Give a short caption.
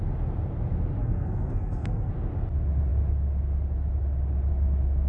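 Car driving through a road tunnel, heard from inside the cabin.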